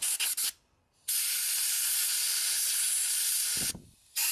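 Compressed-air blow gun blowing through a carburetor's fuel passageways to clear them: a few quick puffs of air, then a long steady hiss of about two and a half seconds, then another short blast near the end.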